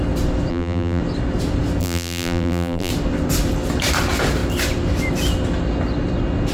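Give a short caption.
Scattered clicks and light knocks of packaging and containers handled on a kitchen counter, over a steady electrical hum.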